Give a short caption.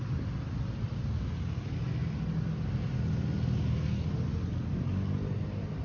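Street traffic.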